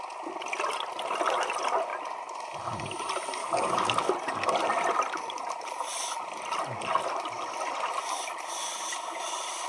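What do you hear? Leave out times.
Underwater ambience heard through a camera housing: a steady crackling hiss full of fine clicks.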